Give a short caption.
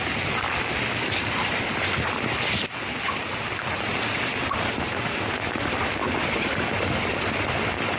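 Steady rain and running water, an even hiss, with a thin, high continuous whine above it.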